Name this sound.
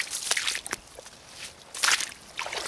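footsteps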